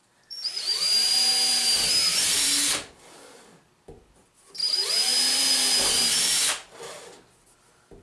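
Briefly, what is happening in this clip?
DeWalt 18V cordless drill boring pilot holes through a Teflon runner strip into wood.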